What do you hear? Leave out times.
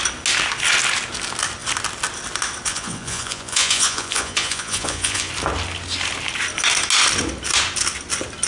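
A pointed stick raking and picking through a bonsai juniper's root-bound root ball: dry scraping and crackling of fine roots and soil being loosened, in irregular strokes with louder bursts now and then.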